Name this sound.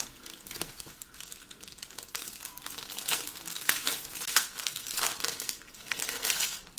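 plastic wrap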